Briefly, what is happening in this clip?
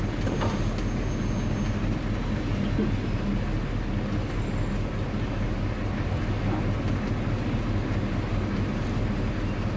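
Classic car's engine running steadily, with road noise, heard from inside the car while cruising.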